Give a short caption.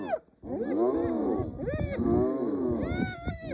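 A group of spotted hyenas calling together in a chorus of high, wavering giggles and squeals.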